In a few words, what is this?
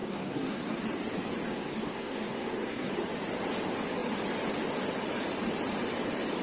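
ambient noise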